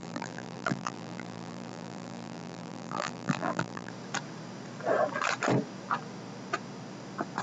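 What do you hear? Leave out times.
Shrink-wrapped cardboard boxes of trading cards being handled and shifted on a wooden table: scattered light taps and clicks.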